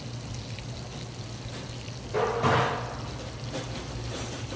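Liquid going into a pan of hot brown butter and capers, with one short burst of sizzling about two and a half seconds in that quickly dies down, over a steady low hum.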